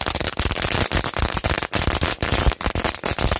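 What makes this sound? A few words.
firecracker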